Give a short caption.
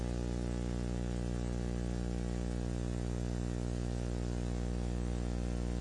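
Steady, loud electrical hum-buzz with hiss on an old tape soundtrack.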